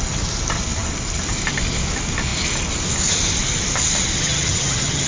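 Meat sizzling in a small hot pan on a portable gas stove, sticking to the pan, with a few light clicks of metal tongs turning it. A steady low rumble runs underneath.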